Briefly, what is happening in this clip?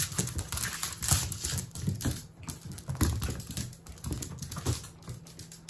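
A Jack Russell Terrier puppy's claws clicking and scrabbling on a wooden floor in quick flurries as it chases and pounces on a wand toy, with quieter pauses between the bursts of play.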